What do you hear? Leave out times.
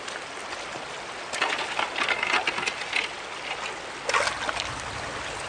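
Shallow stream water trickling.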